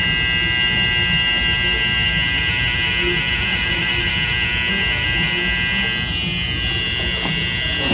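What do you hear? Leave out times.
Pen-style tattoo machine running with a steady electric buzz as it works on skin.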